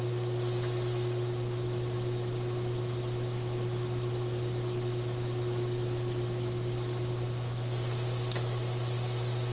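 Steady hum from a running 10 kW induction heating power supply, with a constant higher tone over it and no change in level while the coil heats the steel hub. A single sharp click about eight seconds in.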